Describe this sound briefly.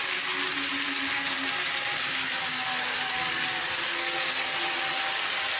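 N-gauge KATO E233-3000 series model train running steadily on its track: a constant high rattle of wheels on rail, with a low motor hum whose pitch wavers slightly.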